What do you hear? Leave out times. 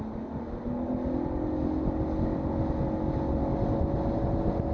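A boat's motor throttling up.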